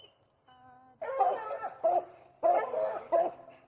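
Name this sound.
dog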